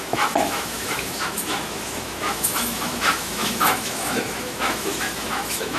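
A dog whimpering in short, scattered cries, with one sharper, louder sound about half a second in.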